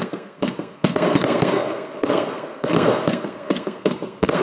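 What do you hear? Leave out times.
Ghost Machine 2.0 firework cake firing a rapid series of shots and aerial bursts.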